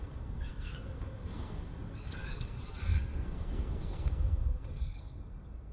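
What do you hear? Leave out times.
Birds calling in about four short, high bursts, over a steady low rumble.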